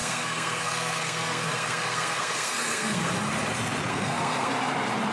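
Compound-turbocharged billet Cummins straight-six diesel in a dragster, running steady on the starting line, then launching about two and a half seconds in; its note dips and climbs as it pulls away down the track.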